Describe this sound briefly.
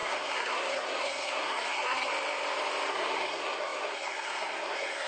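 Jigsaw cutting a circle out of a plywood sheet.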